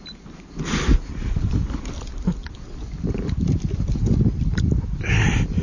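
Wind buffeting the camera microphone with low handling rumble as the rod is worked, broken by two short hissing bursts, one about half a second in and one near the end.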